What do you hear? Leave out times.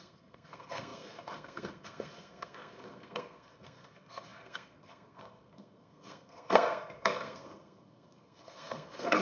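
Hand tools and parts working on the bare inner door shell of an Audi S3 8L: scattered knocks and rattles.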